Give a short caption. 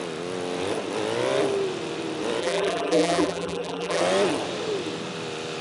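Triumph Bonneville's parallel-twin engine under way.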